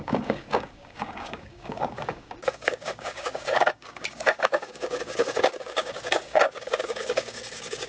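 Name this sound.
scrubbing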